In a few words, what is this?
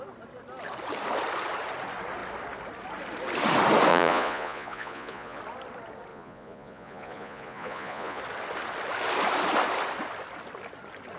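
waves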